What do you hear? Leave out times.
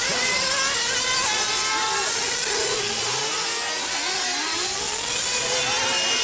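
Several 1/8-scale nitro RC cars' small two-stroke glow engines revving up and down together. Their loud, high-pitched whines overlap and rise and fall with the throttle.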